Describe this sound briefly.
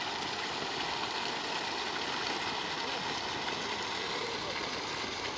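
Water from a borewell submersible pump gushing steadily out of the discharge pipe and splashing onto the ground in a continuous rush.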